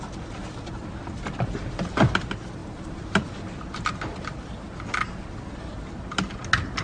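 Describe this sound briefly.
Scattered light plastic clicks and rattles of wiring connectors and their locking tabs being handled and pressed into a steering-column clock spring.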